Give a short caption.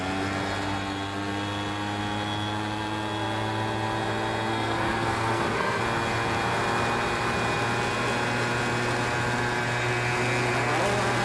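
VeloSolex moped's small two-stroke engine running close by.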